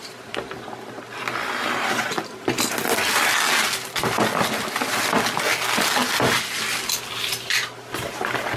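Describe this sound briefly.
Handling and unpacking of a cardboard kit box: irregular knocks, taps and scrapes as it is turned and opened, with crinkling of the plastic bags of parts inside.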